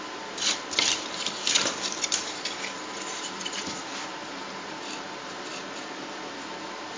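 Thin wooden reed-block parts scraping and knocking against a plywood template as they are fitted by hand: a cluster of short scrapes and clicks in the first few seconds, over a steady background hum.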